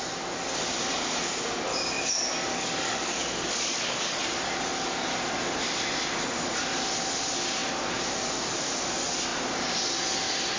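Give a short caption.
Okuma MC-50H horizontal machining center running a pallet change: a steady mechanical hum with a faint held whine, broken by several short bursts of hiss.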